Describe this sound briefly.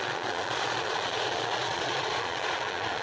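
Boeing 737-800 with CFM56-7B turbofan engines rolling out on the runway after landing.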